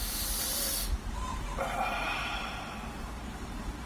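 A man sucks air sharply through his teeth in a hiss, then lets out a breathy exhale about two seconds in: a pain reaction to a burning sensation in a wound on his neck.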